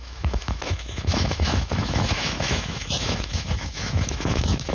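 Footsteps crunching in packed snow, irregular and several a second, as a dog bounds about and a person walks after it.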